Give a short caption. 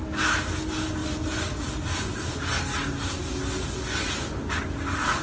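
Grout being rubbed by hand across the tiles of a mosaic panel.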